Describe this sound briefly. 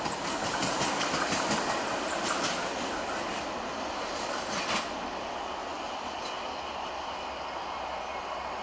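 ČD class 749 'Bardotka' diesel locomotive with a six-cylinder engine pulling away with a loud, low engine rumble.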